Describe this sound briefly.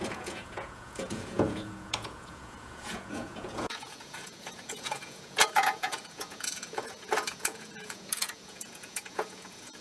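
Loose metal parts and tools clinking and clanking during hand work on an Ariens snowblower's steel auger housing.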